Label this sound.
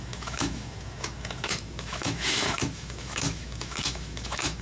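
clicks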